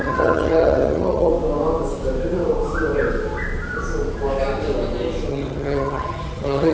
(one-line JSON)
{"title": "Siauliai, Lithuania, in the museum of chocolate", "date": "2014-10-06 18:20:00", "description": "chocolate museum, main room", "latitude": "55.93", "longitude": "23.31", "altitude": "128", "timezone": "Europe/Vilnius"}